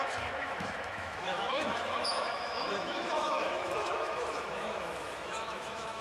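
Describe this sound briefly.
A basketball bouncing on a hardwood court, with players' voices throughout.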